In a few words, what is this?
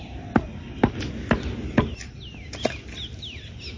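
wooden stake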